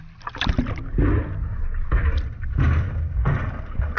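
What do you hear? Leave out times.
Great white shark crashing into a steel shark-diving cage. A series of sharp knocks and clanks of the cage comes first.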